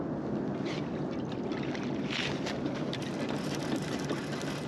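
Steady rushing noise of a fast, flooded river current around the boat, with a few faint ticks and a brief hiss a little past halfway.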